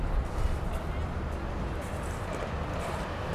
Soundscapes > Urban
LNDN SOUNDS 004
Some sounds from around a slightly busy London neighbourhood, recorded in 2024 with a Zoom H6
ambience, london, street, urban